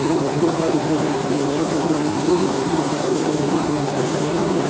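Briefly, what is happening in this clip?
Compressed-air paint spray gun hissing as paint is sprayed onto a car panel, over the loud, steady rush of the paint booth's ventilation.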